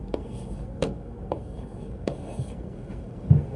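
Chalk writing on a chalkboard: a few short taps of the chalk against the board with light scratching strokes between them. A brief low sound comes near the end.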